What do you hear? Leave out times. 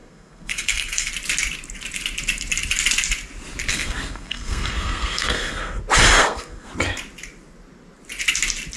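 Cloth sock puppet and sleeve rustling and scraping in repeated bursts as the puppet is worked.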